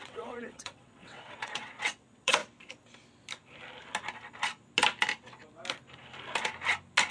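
Tech Deck fingerboard clacking on a wooden tabletop: a dozen or so sharp, irregular clicks as the board is popped, flipped and landed under the fingers.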